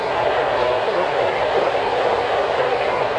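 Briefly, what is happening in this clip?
River water rushing over a small stone weir beneath a footbridge: a steady, unbroken rush of falling and flowing water.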